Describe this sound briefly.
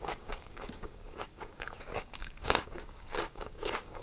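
Mouth sounds of someone eating rice and curry by hand: wet chewing and lip smacking, a dense run of small clicks and crunches that never pauses.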